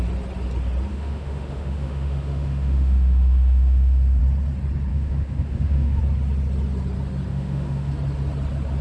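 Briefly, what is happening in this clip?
Scania R 144 G's 14-litre V8 diesel engine idling: a steady low rumble that swells and eases a few times.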